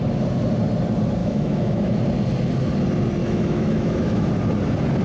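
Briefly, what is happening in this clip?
The engines of a pack of Ultra4 off-road race buggies running together at race pace, a loud overlapping drone whose pitches rise and fall as the cars accelerate and back off.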